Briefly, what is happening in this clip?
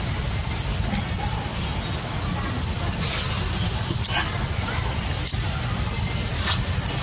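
Steady high-pitched drone of insects in the forest canopy, unbroken throughout, over a low background rumble.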